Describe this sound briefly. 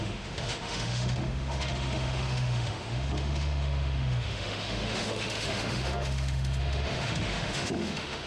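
Heavy diesel engine running, its pitch stepping up and down several times as it works, over a steady crunching and rattling of loose base rock being spread.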